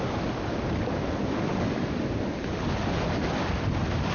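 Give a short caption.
Sea wind buffeting the microphone over the wash of waves.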